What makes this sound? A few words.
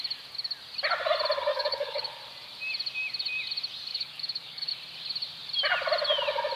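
turkey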